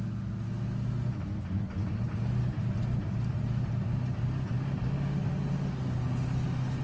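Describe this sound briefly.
Chevrolet Duramax diesel pickup engine pulling away from a stop and accelerating, heard from inside the cab. The power cuts in and out as if the throttle is being given and taken away, a fault the owner suspects is in the ECM or the CP3 injection pump.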